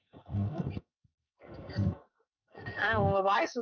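Speech only: a voice talking in short phrases with brief pauses, the last phrase drawn out near the end.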